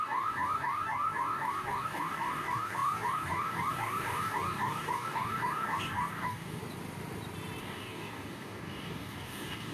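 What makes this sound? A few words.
crossing alarm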